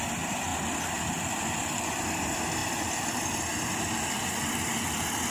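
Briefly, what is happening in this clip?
Yanmar rice combine harvester running steadily at working speed, a constant engine hum with a mechanical hiss over it, growing slowly louder as the machine comes closer.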